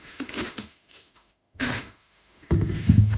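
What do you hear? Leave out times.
A cardboard box being opened by hand: the tab pulled free, flaps folded back and cardboard inserts shifted, giving irregular scraping, rustling and knocking.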